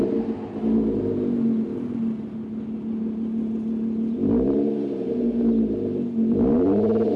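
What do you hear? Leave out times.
2009 Dodge Avenger's 2.7-litre V6 heard at the tip of a freshly fitted custom catback exhaust.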